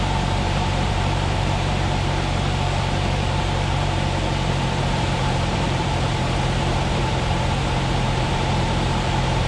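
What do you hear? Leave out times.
Cessna 172's piston engine and propeller droning steadily, heard inside the cabin on final approach to landing, with a steady hiss of air over the airframe. The engine note shifts in pitch a couple of times.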